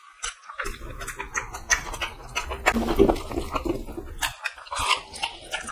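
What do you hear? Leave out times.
Wet chewing and lip-smacking of people eating rice and chicken curry with their hands.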